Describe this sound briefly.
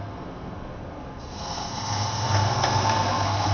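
Wood lathe running while a gouge cuts into the spinning wooden vase, throwing shavings.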